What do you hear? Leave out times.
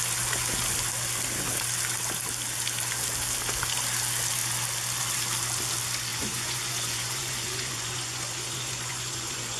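Running water trickling and splashing steadily into a pond, with a low steady hum underneath.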